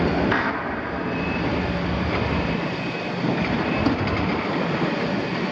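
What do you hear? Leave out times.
Liebherr 974 long-front demolition excavator working its tool against the steel shell of a double-walled oil tank: a continuous din of metal grinding, creaking and squealing over the steady running of the machine's diesel engine.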